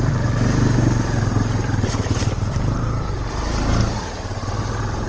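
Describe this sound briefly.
Honda ATC Big Red three-wheeler's engine running steadily under load as its wide tyres churn through deep floodwater over a soft mud bottom.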